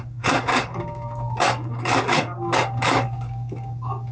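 Nerf Raider CS-35 pump-action spring blaster being pumped and fired in quick succession: about eight sharp plastic clacks and pops in some three seconds, several in close pairs, then it stops.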